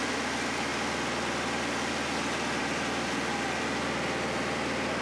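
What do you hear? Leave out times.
Farm tractor engine running steadily with an even, low hum, over a constant wash of outdoor noise.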